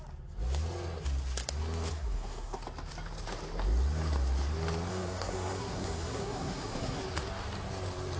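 Lada Niva's engine revving hard under load in surges as the 4x4 claws its way up out of a muddy creek bed: a burst about half a second in, then a longer, louder pull from about three and a half seconds in that eases near the end.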